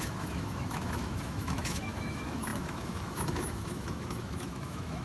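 Children's miniature amusement-park train running along its track: a steady low rumble with a few scattered clicks.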